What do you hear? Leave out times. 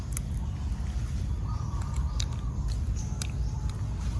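Outdoor ambience: birds chirping again and again over a steady low rumble, with scattered sharp clicks.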